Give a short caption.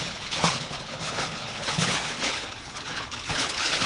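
Aluminium foil crinkling and crumpling as it is wrapped and pressed tightly around a leg of lamb, a continuous run of crackly rustles.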